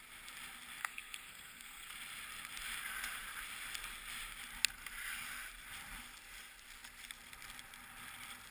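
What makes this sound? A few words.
snow sliding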